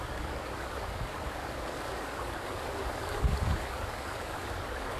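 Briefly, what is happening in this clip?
Vistula river water flowing and lapping steadily, with a few short low gusts of wind buffeting the microphone.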